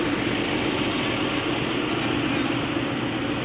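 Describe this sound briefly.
NDM6 narrow-gauge diesel locomotive idling at a standstill.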